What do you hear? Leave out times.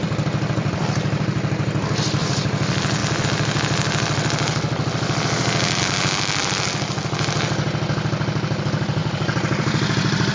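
Small lawn-equipment engines running steadily.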